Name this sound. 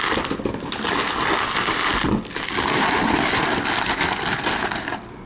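card pack wrapper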